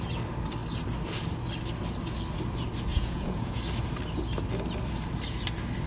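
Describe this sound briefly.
Gloved hands working a stiff rubber coolant hose onto the fitting of an RV's heat transfer valve: irregular rustling, handling noise and small clicks.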